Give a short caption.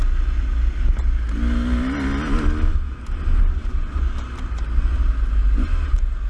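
Beta 300RR two-stroke enduro bike engine under riding load, revving up and backing off over and over, its pitch climbing with each burst of throttle. Heavy wind rumble on the microphone throughout.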